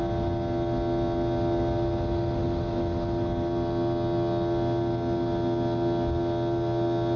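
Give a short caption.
Boeing 717's rear-mounted Rolls-Royce BR715 turbofan at high thrust during the takeoff roll, heard from a cabin seat beside the engine: a loud, steady drone with a strong hum and many steady whining tones.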